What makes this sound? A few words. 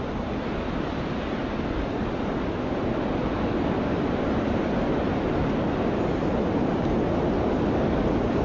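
wind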